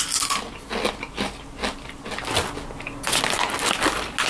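Crisp crunching as crunchy pepper-flavoured snack rings are bitten and chewed, a string of separate sharp crunches. Near the end comes a denser run of crackling as a hand rummages in the thick foil snack bag.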